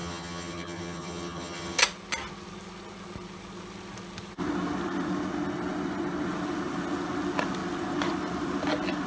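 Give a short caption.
Prawn, chicken and vegetable stir-fry sizzling in a frying pan, with a metal spoon clicking against the pan now and then.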